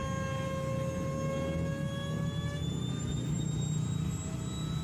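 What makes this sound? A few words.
router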